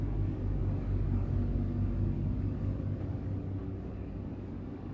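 Steady low hum of a standing diesel passenger train, heard from inside its coach. The deepest rumble eases a little a bit over halfway through.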